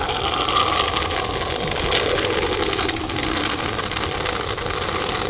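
Aerosol can of whipped cream spraying: one continuous hiss held for several seconds as cream is squirted straight into a mouth.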